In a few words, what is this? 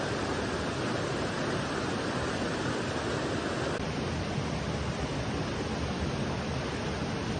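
waterfall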